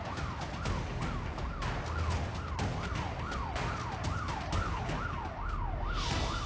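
Police car siren on a fast yelp, sweeping up and down about two to three times a second, over the low rumble of the pursuing car.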